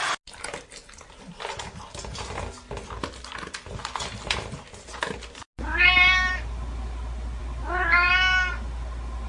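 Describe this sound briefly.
Domestic cat meowing: five drawn-out meows that rise and fall in pitch, the last two loudest.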